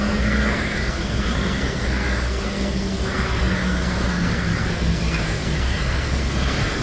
cakovice, park, rooks
Colony of nesting rooks, one of the biggest in Prague.